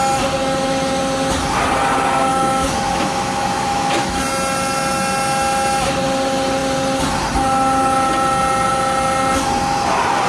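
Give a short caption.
Accurpress Advantage CNC hydraulic press brake running.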